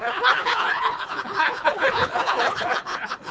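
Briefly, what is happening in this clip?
A group of people laughing and chuckling, many voices overlapping.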